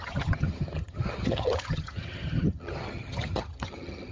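Water sloshing and splashing as a cast net is gathered and pulled out of shallow water by hand, with irregular splashes and dripping and a few sharp splashes in the second half.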